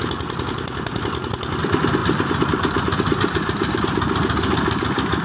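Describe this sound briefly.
Engine of a site concrete mixer running steadily.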